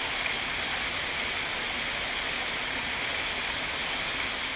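Steady rush of running stream water, an even noise that stays unchanged throughout.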